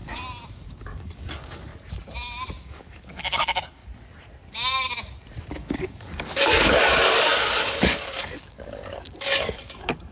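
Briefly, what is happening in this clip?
Weaned Zwartbles lambs bleating.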